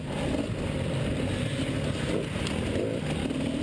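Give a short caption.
Dirt bike engine running hard over a rough dirt track, revving up and down continuously as the rider works the throttle, with rattling and clatter from the bumps.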